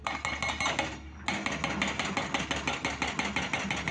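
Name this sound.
falling rocks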